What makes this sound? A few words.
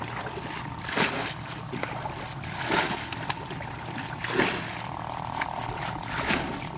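water splash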